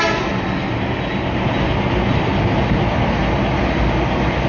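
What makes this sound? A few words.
traffic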